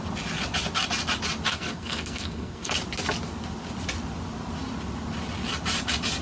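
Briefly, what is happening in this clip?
Small scissors cutting diagonal slits into a square of paper.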